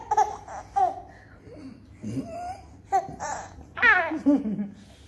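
A four-month-old baby girl laughing and cooing in short bursts, with a higher, longer laugh about four seconds in.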